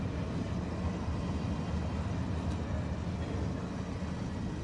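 Steady low rumble of moving vehicles, with a faint click about three seconds in.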